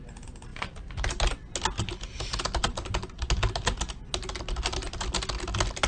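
Fast typing on a computer keyboard: a quick, uneven run of key clicks that stops about a second before the end.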